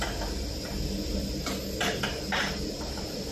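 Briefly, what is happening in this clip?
Peanuts deep-frying in hot oil in a pot: a steady sizzle over the low hum of the stove.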